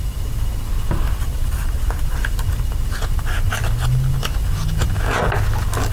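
Pages of a large hardcover picture book being handled and turned by hand: light paper clicks and rustles, with a louder rustle of the page swinging over near the end, over a low steady hum.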